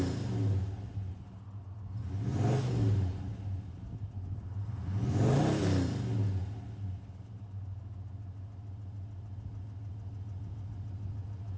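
Leyland P76's 4.4-litre V8 revved three times through its twin exhausts, each blip rising and falling in pitch about three seconds apart, then settling to a steady idle.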